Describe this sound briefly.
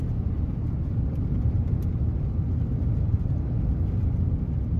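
Steady low rumble of a vehicle driving on a gravel road, heard from inside the cab, with a few faint ticks now and then.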